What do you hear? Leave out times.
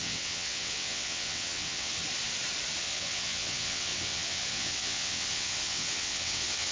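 Rushing water of a small waterfall over rock ledges into a pool.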